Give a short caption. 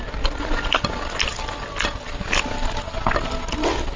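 Eating sounds from a person eating rice and egg curry by hand: chewing and mouth clicks.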